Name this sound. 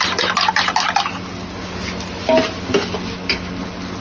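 spoon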